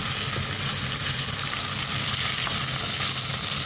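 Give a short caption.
Beef chunks sizzling as they hit hot olive oil with frying shallots and garlic in a stainless steel pot, stirred with a wooden spoon.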